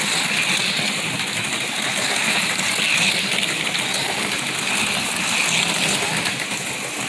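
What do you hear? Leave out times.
HO-scale slot cars lapping a plastic oval track at about half throttle: a steady high whir from their small electric motors and a rattle of the cars along the track, rising and falling slightly as they pass.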